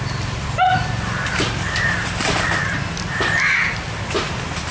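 A crow cawing: one short, sharp call about a second in, then fainter calls a little later, over a steady low hum.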